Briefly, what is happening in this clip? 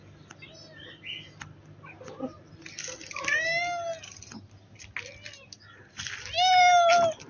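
Cat meowing.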